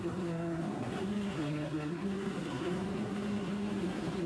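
Machinery of a 35-cubic-yard mining shovel working under load as its dipper digs into the bank: a steady mechanical hum with several low tones that shift up and down in pitch.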